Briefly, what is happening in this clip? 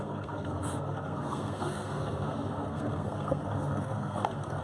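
Beko front-loading washing machine running with water and laundry in the drum: a steady mix of sloshing water and motor hum.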